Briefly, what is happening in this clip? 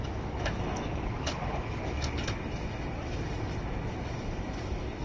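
Steady rumble of a Fuxing high-speed train heard from inside the passenger cabin while running.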